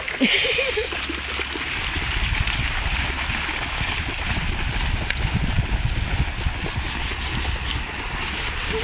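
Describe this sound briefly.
Steady wash of surf and wind noise on the beach, with wind rumbling on the microphone.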